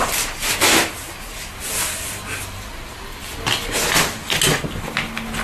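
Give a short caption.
Handling sounds of potting work: scattered knocks, taps and rustles of soil and a plastic planter box on a table.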